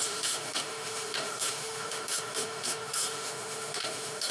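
Metal spatula scraping and clinking against a wok as boiled bamboo shoots and minced pork are stir-fried, in short irregular strokes, over a faint steady hum.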